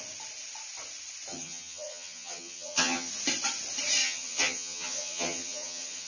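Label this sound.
wok frying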